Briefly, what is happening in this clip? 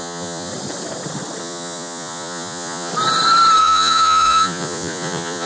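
5-inch gauge live-steam Atlantic locomotive hissing steam steadily as it runs, with a few faint knocks.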